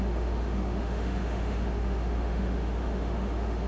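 Steady low hum with a faint even hiss and no distinct events: the room's background noise.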